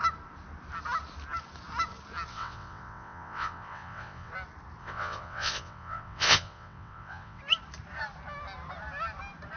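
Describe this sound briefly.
A flock of geese honking, many calls overlapping without a break.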